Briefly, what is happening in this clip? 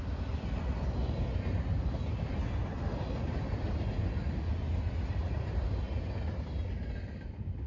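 Freight cars of a manifest train (gondolas and covered hoppers) rolling steadily past, steel wheels running on the rails.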